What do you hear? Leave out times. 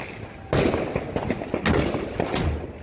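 Aerial fireworks going off in a rapid, irregular series: sharp bangs of shells bursting, with crackling between them.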